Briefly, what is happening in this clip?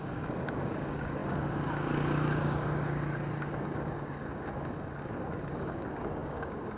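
Wind rushing over the microphone and a steady engine drone from a vehicle riding along a road.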